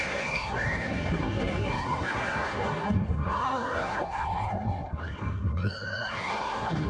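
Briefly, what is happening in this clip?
Roller coaster riders screaming: a string of long, high-pitched screams from several voices, one after another and sometimes overlapping, over a steady rush of wind noise on the microphone.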